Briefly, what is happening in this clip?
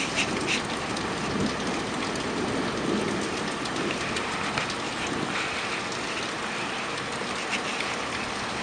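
Steady rain falling.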